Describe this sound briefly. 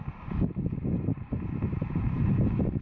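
Wind buffeting the microphone over the hiss of an HF amateur radio transceiver's receiver on the 15-metre band, waiting for the other station to reply.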